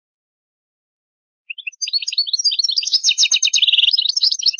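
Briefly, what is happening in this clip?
European goldfinch singing.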